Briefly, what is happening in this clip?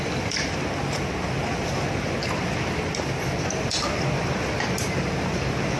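Two people eating roast duck and lettuce with chopsticks: soft chewing and mouth sounds, with a few sharp clicks of chopsticks against plates and bowls, over a steady low hum.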